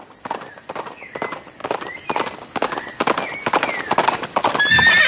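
Hoofbeats of several running horses, growing louder, with a horse neighing about five seconds in. A steady high hiss runs underneath.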